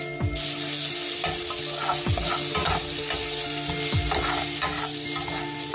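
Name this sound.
frying onions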